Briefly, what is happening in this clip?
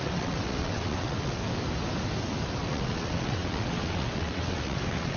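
Steady, unchanging rush of airflow and turbofan engine noise from an airliner in flight, picked up by a camera mounted outside on the fuselage.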